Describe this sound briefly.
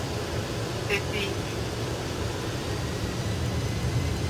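Steady engine drone and cabin noise inside a military transport aircraft.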